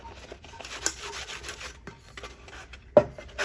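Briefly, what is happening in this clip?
Sanding sponge rubbing over the cured epoxy coat of a glitter tumbler in quick back-and-forth strokes, smoothing a finish that came out bumpy.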